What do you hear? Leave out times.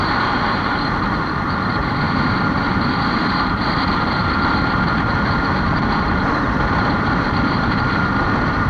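A vehicle on the move: steady engine and road noise.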